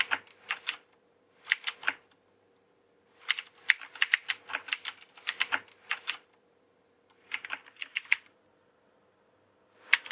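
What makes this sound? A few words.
keyboard typing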